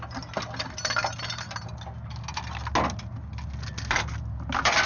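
Irregular metallic clanking and rattling of bent body and engine-bay parts being pried and wrenched loose from a wrecked truck's front end, with a cluster of louder clatters near the end.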